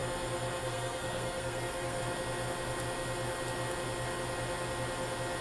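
Hitachi Seiki VS50 vertical machining center's spindle running at high speed, around 7,500 RPM, with no cutting: an even, quiet whir with a held tone and a steady hum.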